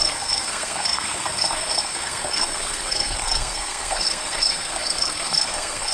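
Tropical insect chorus: a steady high trill with a short cricket-like chirp repeating about three times a second, over the even hiss of running water.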